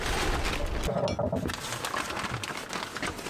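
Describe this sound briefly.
Paper wrapping crinkling and rustling as blocks of cheese are unwrapped by hand, with a few soft knocks.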